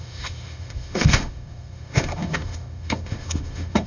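Metal lid of a V-Line compact pistol safe (279-S) shutting with a knock about a second in, then a second knock and a few lighter clicks as its latch and handle are worked to relock it.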